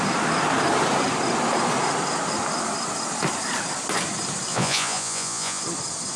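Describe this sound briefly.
Insects chirping steadily in a fast, even pulse, with a few sharp knocks on steel roof panels as a person moves about and sits down on them.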